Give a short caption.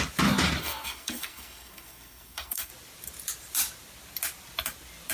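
Hands working over a painted wooden toilet seat lid on a plastic drop cloth.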